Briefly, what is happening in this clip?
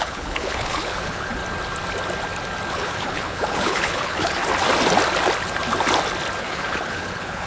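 River water lapping and splashing in repeated surges over a steady rushing background.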